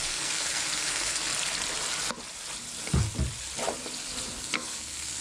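Chicken pieces frying in hot oil and sambal in a wok, with a loud sizzle that drops suddenly after about two seconds. Then a wooden spatula stirs and scrapes the food around the wok, with a couple of knocks against the pan.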